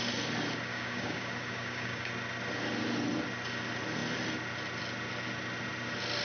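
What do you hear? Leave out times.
Wood lathe running with a steady hum while a turning tool cuts into the spinning wooden spoon blank to part it off.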